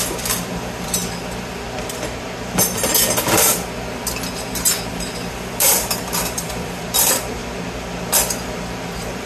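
Flat scrap copper pieces clinking against each other as they are handled and dropped into a plastic tub: a series of separate sharp clinks, a few in quick succession about two and a half to three and a half seconds in.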